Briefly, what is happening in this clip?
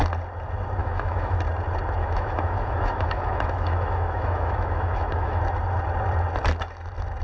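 Steady low rumble of wind buffeting a handlebar-mounted GoPro while bicycle tyres roll over brick pavers and asphalt.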